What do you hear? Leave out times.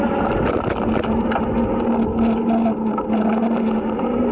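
Electric bike's motor whining steadily as it rides.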